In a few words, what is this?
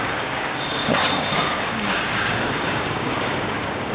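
knocks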